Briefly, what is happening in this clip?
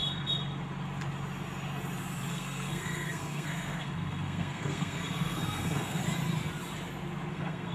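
JCB 3DX backhoe loader's diesel engine running steadily under load as its backhoe arm digs and dumps earth into a tipper truck.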